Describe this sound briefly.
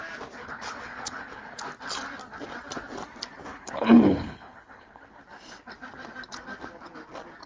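Close-miked eating sounds: wet chewing and mouth smacks as a man eats dhido with his hands.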